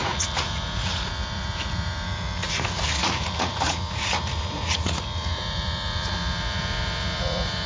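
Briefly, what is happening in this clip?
Testo 320 combustion analyzer's sampling pump buzzing steadily while it draws flue gas, over the low rumble of a gas water heater's burner firing.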